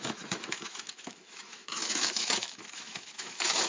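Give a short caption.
Cardboard box being cut with a knife and torn open, and its foam packing pulled about: crackling, tearing and scraping in uneven bursts.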